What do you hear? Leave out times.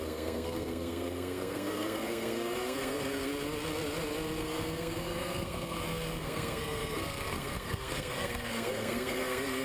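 Rotax Junior Max 125cc two-stroke kart engine heard onboard under racing load.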